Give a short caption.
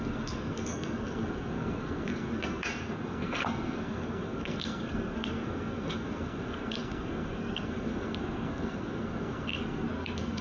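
Close-up eating sounds from a seafood boil meal.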